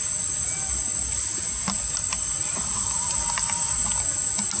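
Steady high-pitched insect chirring, like crickets, with a few sharp clicks about two seconds in and near the end over a low rumble.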